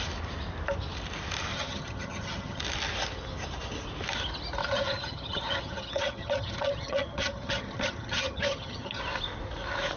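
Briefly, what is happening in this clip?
Cedar being worked with hand tools: a knife shaving the wood and a hand auger boring into the log. It is a string of small scraping clicks and crackles.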